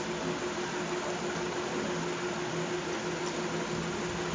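Steady low electric hum and hiss, like a running fan, with a few faint soft clicks of hand-eating from steel plates.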